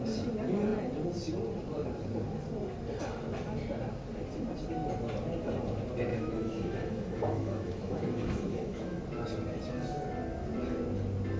The 38th Floor of the Mandarin Oriental Hotel, Chome Nihonbashimuromachi, Chūō-ku, Tōkyō-to - Listening in the Oriental Lounge, 38 floors above street level
Below the lounge where this was recorded, there was a pianist playing live and a water feature. You can hear the sounds of the piano drifting up to where we sat; the view across the city from so high was so amazing I decided to just sit and look and listen (and record). The cooking sounds are coming from the Molecular Tapas Bar where micro-gastronomic treats are served each night to small groups of just 8 people at a time. You can also hear other people talking, drinks being served, and something of the high-glass/plush-lined interior of this insanely opulent place.
Chūō-ku, Tōkyō-to, Japan, 14 February 2017, 20:40